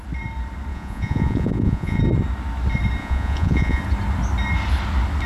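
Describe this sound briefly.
A Union Pacific freight train led by GE AC4400-series diesel locomotives approaches from far down the line with a steady low rumble.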